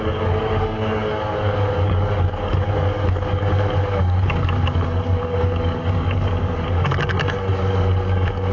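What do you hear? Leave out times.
A motorboat's engine running under way.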